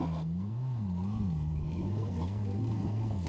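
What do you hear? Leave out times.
Small four-wheel-drive jeep's engine revving under load as it climbs a steep embankment.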